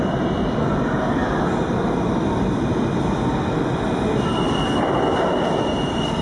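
New York City subway trains running through an underground station: a steady rumble and rush of steel wheels on rail as an R32 train pulls out into the tunnel and another train approaches. A thin wheel squeal sounds from about four seconds in for a couple of seconds.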